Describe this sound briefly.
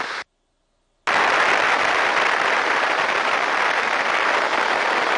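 Steady rushing cockpit noise of a T-6 Texan trainer in flight, wind and engine picked up by the intercom headset microphone. It cuts in and out abruptly as the voice-operated mic gate opens and closes.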